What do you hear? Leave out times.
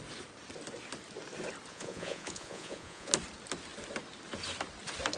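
Steady rain falling in the forest.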